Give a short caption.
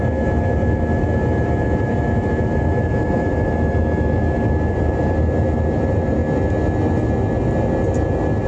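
Jet airliner's turbofan engines heard from inside the passenger cabin during the climb after takeoff. It is a loud, steady low rumble and rush of noise with a constant high whine over it.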